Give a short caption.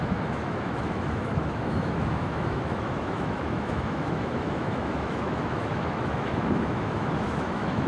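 Steady low rumble of wind and boat engine noise, with no distinct events.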